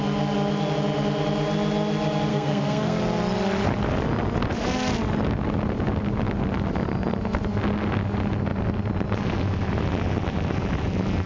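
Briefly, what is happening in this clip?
Motors and propellers of a DJI Phantom 2 quadcopter, heard from its onboard camera: a steady, loud multi-tone buzzing whine.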